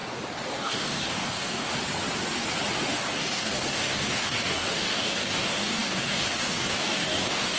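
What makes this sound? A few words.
waterfall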